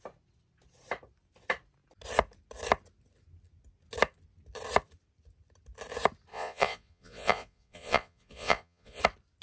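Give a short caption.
Chef's knife slicing an onion and chopping fresh parsley on a wooden cutting board.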